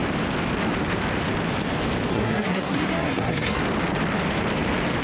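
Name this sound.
car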